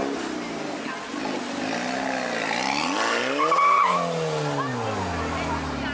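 KTM X-Bow's turbocharged four-cylinder engine revving as the car pulls away hard, pitch rising and dipping, then climbing to a peak about three and a half seconds in with a short tyre squeal, and falling as the car drives off.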